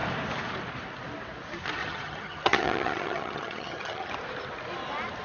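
Sharp cracks of hockey play on ice: a stick striking the puck at the start, with a low echo after it, and a louder, sharper crack of the puck hitting something hard nearly two and a half seconds in, over children's voices in the rink.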